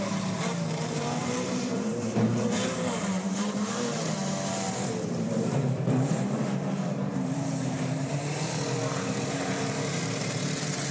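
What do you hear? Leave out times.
Several banger racing cars' engines revving and labouring at once, their pitches rising and falling as they shove through a pile-up, with tyres squealing and skidding.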